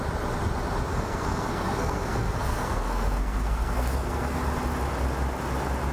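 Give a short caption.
Four-car diesel railcar set pulling out of the station, its underfloor diesel engines running under power as the cars roll past with a deep, steady rumble.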